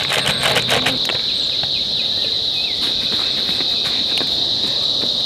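Insects chirring steadily at one high pitch, with a quick run of about ten sharp clicks and crackles in the first second and a half.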